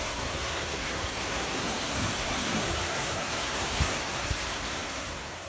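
Sea surf washing onto a rocky beach: a steady rush of small breaking waves, with some low wind rumble, easing a little near the end.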